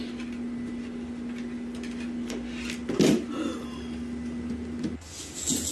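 A single sharp knock about three seconds in, a hard guitar case lid being shut, over a steady low hum that stops about five seconds in.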